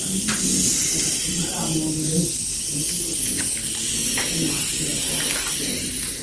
Sound effects > Objects / House appliances
OBJMed-Samsung Galaxy Smartphone, CU Blood Pressure Cuff, Air Pumps, Release, Velcro Rip At End Nicholas Judy TDC
A blood pressure cuff air pumping and releases, then velcro rip at end. Recorded at Cold Harbor Family Medicine.
velcro, end, Phone-recording